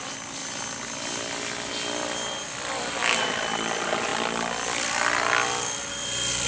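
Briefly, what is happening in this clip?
Logo 600SE electric radio-controlled helicopter in flight, its rotor and motor making a whirring hum with a steady high whine.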